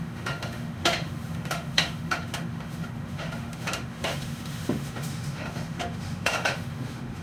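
Irregular light clicks and clinks from handling the plastic-sheathed ultrasound probe and instruments, about ten over several seconds, over a steady low hum of medical equipment.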